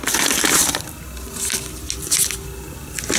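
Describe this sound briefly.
Clear plastic zip-lock bags crinkling as they are handled and pulled open, in bursts.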